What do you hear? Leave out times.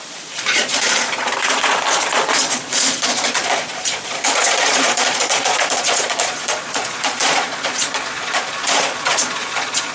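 K'Nex ping-pong-ball fruit machine at work: its plastic mechanism clicks and rattles in dense, uneven runs.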